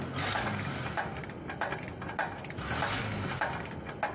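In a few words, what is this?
ratchet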